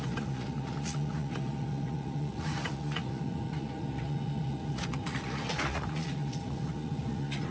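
Steady low drone of an airliner cabin with a constant high whine above it, and scattered light clicks and rustles near the microphone.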